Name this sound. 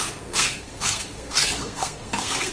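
spoon scraping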